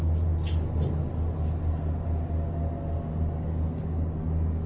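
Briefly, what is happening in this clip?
Steady low hum inside an Otis traction elevator car.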